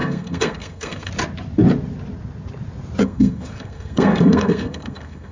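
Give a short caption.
A handful of sharp knocks and clunks at uneven intervals.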